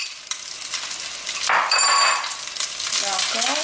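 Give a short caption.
Cold leftover rice and scrambled egg sizzling in hot oil in a nonstick pan.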